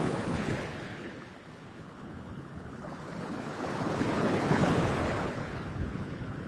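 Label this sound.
ocean waves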